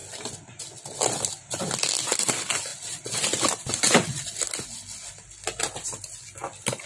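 Thin plastic courier mailer bag crinkling and tearing as it is pulled off a cardboard box, then cardboard rustling with a handful of sharp snaps in the second half as the box is opened.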